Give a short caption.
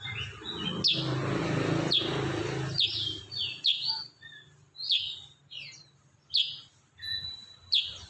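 A caged kurincang calling.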